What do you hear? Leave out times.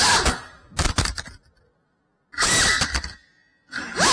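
Tiny whoop FPV drone's small brushless motors whining, pitch rising and falling with throttle.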